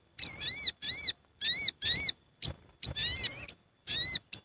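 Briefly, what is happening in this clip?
A gathering of olive-backed sunbirds (sogok ontong) calling noisily together: rapid runs of short, sharp, high chirps, broken by a couple of brief pauses.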